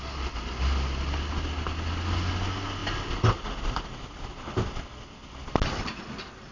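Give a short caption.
Hino Ranger 500 dump truck's diesel engine running, its revs rising and falling as the truck maneuvers.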